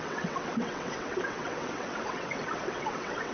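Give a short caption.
Mountain stream flowing over boulders in small cascades: a steady wash of water with many small gurgles and splashes throughout.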